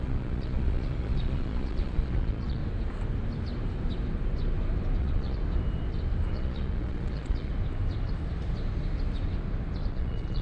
Plaza in front of the station, Traffic Sound, Birds singing
Kaohsiung City, Taiwan